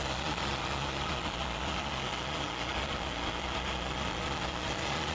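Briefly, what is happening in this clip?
Lincoln 305D diesel engine-driven welder running steadily, a low engine drone.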